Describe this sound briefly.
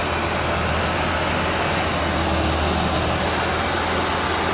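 Tracked rice combine harvester's engine running steadily while its grain auger unloads.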